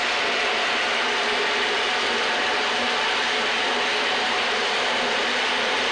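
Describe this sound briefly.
Ryobi reciprocating saw cutting through the sheet-steel wall of a 55-gallon steel drum: a loud, steady, continuous buzzing rasp of the blade sawing through metal.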